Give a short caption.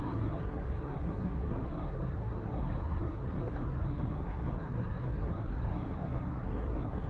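1993 Suzuki DR650's single-cylinder four-stroke engine accelerating through the gears.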